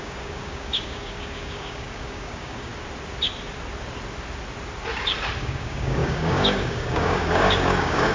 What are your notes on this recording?
Birds and Traffic Sound, Zoom H4n+Rode NT4